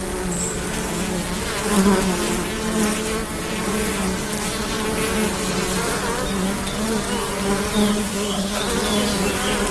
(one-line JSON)
{"title": "Friedhof Columbiadamm, Berlin - bee hive", "date": "2019-06-20 14:00:00", "description": "(Sony PCM D50, DPA4060)", "latitude": "52.48", "longitude": "13.41", "altitude": "50", "timezone": "Europe/Berlin"}